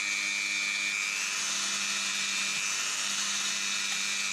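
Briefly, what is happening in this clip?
Dremel rotary tool running at high speed, its small bit grinding on the steel of a hollow hex socket.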